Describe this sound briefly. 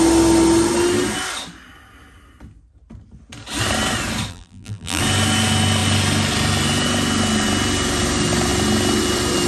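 Cordless drill boring pilot holes into a timber joist and its glued-on wooden repair block.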